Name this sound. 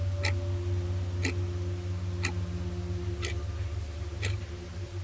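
clock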